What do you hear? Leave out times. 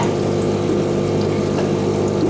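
Aquarium filter pump running with a steady hum and a wash of moving water.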